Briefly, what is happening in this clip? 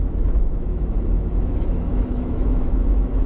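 A truck's engine and road noise heard from inside the cab: a steady low rumble as it drives along and turns onto a narrow side road.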